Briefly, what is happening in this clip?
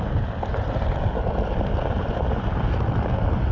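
Onewheel electric board rolling over desert gravel, the tyre crunching and rumbling steadily, with heavy wind buffeting on the action camera's microphone. A faint whine from the hub motor drifts up and down in pitch as the speed changes.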